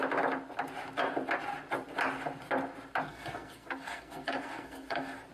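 Element wrench clicking and scraping as a screw-in electric water heater element is turned loose in its threaded tank fitting. A dense cluster of sharp clicks comes first, then irregular clicks and knocks every half second or so.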